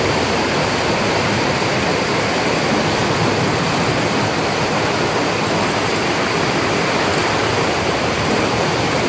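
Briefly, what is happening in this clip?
Fast-flowing, swollen river rushing steadily in an even roar of water with no breaks.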